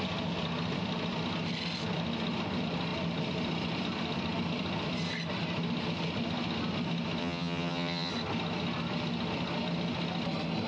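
Electric bone-cutting band saw running with a steady motor hum while its blade slices a large whole fish into steaks.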